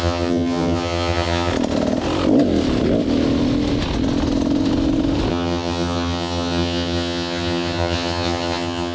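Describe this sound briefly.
Beta Xtrainer 300's two-stroke single-cylinder engine running as the dirt bike is ridden, the revs climbing and dropping repeatedly as the throttle is worked.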